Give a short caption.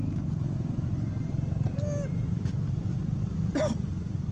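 A few short, high squeaks from a macaque monkey.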